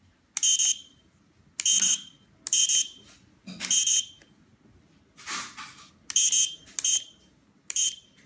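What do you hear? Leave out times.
Piezo buzzer on a 433 MHz wireless remote-code test board giving about eight short, high-pitched beeps at irregular intervals as its push-buttons are pressed and codes are sent and received.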